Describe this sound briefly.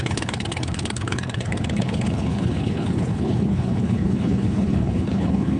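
Motorcycle engines rumbling steadily at low speed.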